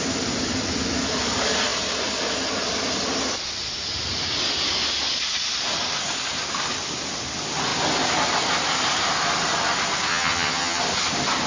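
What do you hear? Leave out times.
Pressure washer's high-pressure water jet hissing steadily as it blasts a car's wheel, bumper and body panels, its tone shifting a few times as the spray moves to different surfaces.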